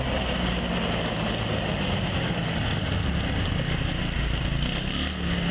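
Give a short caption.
Small engine of a Yerf-Dog off-road go-kart running and revving as the kart drives around, its pitch climbing and falling in long runs, with a steady high whine over it.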